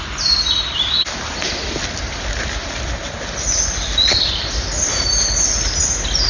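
Small songbird singing two runs of short, high, falling phrases over a steady low outdoor rumble. A few soft clicks and rustles come from a beagle searching through dry leaf litter.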